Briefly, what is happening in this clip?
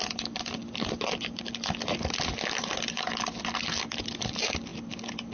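Foil wrapper of a trading-card pack being torn open and crinkled by hand.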